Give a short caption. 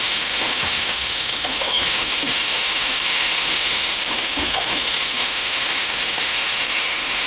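An egg-substitute omelet frying with a steady sizzle in a nonstick pan.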